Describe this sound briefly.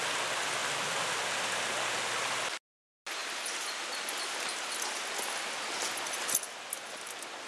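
Shallow creek water rippling steadily over rocks and stones.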